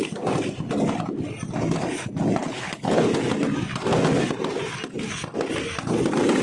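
Fireworks burning in a large blaze of flame and sparks: a rough, uneven rushing noise that swells and dips.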